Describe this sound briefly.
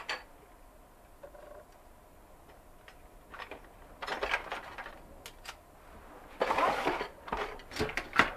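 Craft tools and bottles being handled on a desk: irregular clinks, knocks and rustles, with a few sharp clacks.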